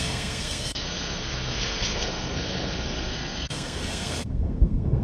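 A steady, loud rushing hiss with no tone in it. For a few seconds from about half a second in, its upper range is cut off; near the end it drops to a quieter low rumble with one thump.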